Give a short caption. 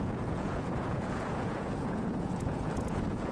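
Wind rushing over the microphone of a camera on a bicycle descending a mountain road at speed: a loud, steady wind noise.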